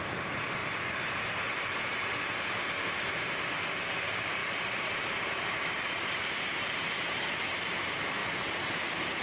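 Boeing 737-800's CFM56 jet engines running at taxi power: a steady hiss with a faint high whine.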